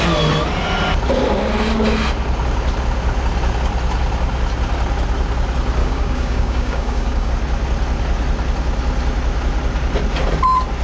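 A heavy vehicle's engine running steadily with a low drone.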